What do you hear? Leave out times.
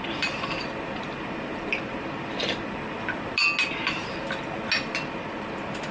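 White ceramic soup spoon clinking against a glass bowl of ginger soup as it is scooped: a scattering of light clinks.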